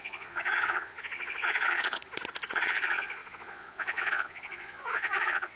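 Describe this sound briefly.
A chorus of frogs croaking.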